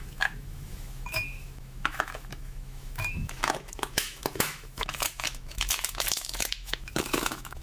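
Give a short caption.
Small clear plastic snack bags crinkling and rustling as they are opened and handled, mixed with light clicks and taps of a plastic spoon and dry treats against plastic tubs.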